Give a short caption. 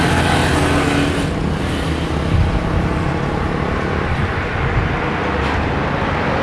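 Jet engine noise from a Boeing 777-300ER's GE90 engines as the airliner rolls out after touchdown: a steady rumble with a low hum that slowly fades as it moves away down the runway.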